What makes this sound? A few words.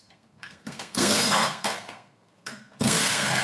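impact wrench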